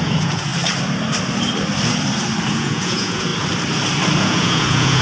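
Street traffic: a vehicle engine running with a steady low hum over road noise, getting louder near the end.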